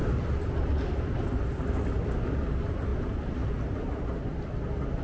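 Steady low rumble of airport terminal background noise, heard while walking along a concourse.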